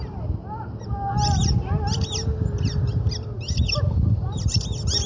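A puppy chewing a squeaky ball toy, which squeaks in quick high-pitched clusters about every half second.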